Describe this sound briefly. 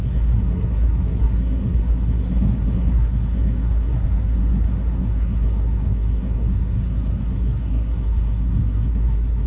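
Subaru Outback's engine idling steadily, heard from inside the cabin as a low, even hum, while it warms up after a coolant refill.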